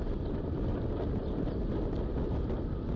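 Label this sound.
wind noise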